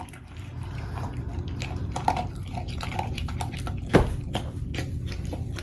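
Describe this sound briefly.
An English bull terrier eating dry kibble from a stainless steel bowl: irregular crunches and chewing, with scattered sharp clicks.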